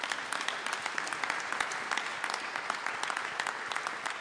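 Audience applauding, a dense, steady crowd of hand claps.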